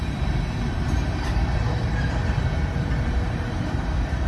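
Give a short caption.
Freight train of open-top hopper cars rolling past: a steady low rumble of steel wheels on rail.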